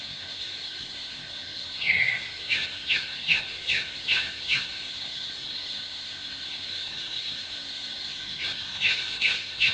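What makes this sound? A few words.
bird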